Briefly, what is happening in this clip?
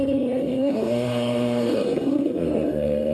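Dirt bike engines running.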